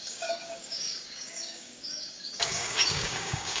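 Birds chirping softly over quiet outdoor ambience. About two and a half seconds in, a louder rushing background noise sets in with a few knocks.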